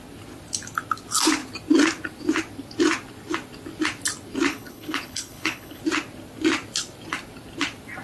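Close-miked chewing: a person eating a mouthful of food with wet mouth clicks, about two chews a second, a little crunchier and louder around a second in.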